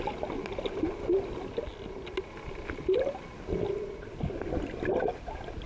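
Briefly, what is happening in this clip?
Muffled underwater sound from a snorkeler's camera: water gurgling and sloshing.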